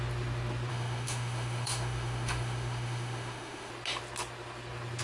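Metal spoon clicking against a ceramic cereal bowl a few times, the loudest a little after four seconds in, over a steady low hum.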